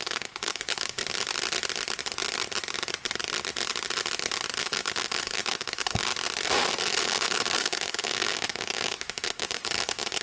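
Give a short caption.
Winda P3084 'Bad Boys' firework fountain crackling densely and without a break, its crackling chrysanthemum mine throwing off a rapid stream of small pops.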